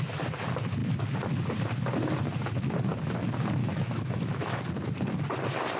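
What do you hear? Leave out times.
Heavy rain falling on a tent, a dense steady patter of drops.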